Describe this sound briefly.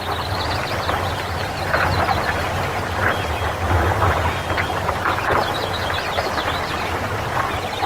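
Steady rush of river water pouring through a salmon counting weir.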